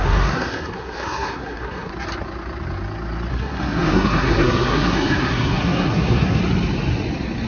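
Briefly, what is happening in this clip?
Diesel engines of a crawler bulldozer and dump trucks running at work, the engine note shifting.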